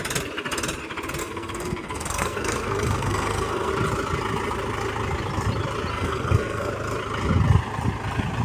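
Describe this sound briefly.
Tractor diesel engine running under load as it pushes a heap of cut branches with its front blade.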